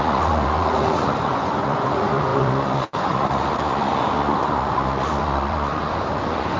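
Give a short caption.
Pressure washer in a car-wash bay.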